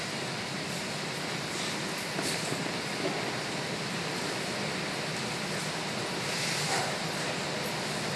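Steady low rumbling room noise with a few faint knocks and no speech.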